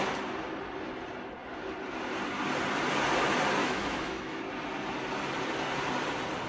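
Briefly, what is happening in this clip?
Meinl 22-inch sea drum tilted slowly back and forth, the loose beads inside rolling across the head in a surf-like wash. The sound swells and fades.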